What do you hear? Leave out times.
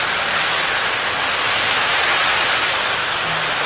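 Lionel Corporation Tinplate O gauge train running around a three-rail track loop: a steady rolling whir and hiss of wheels and motor.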